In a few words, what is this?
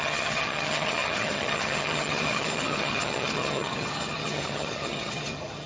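steam locomotive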